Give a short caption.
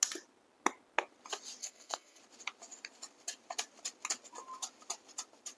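A few isolated sharp clicks.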